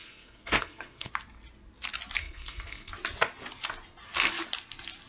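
Crinkling and crackling of a plastic-wrapped candy being unwrapped by hand: a few sharp crackles under a second in, thickening into a steady run of crinkles from about two seconds in.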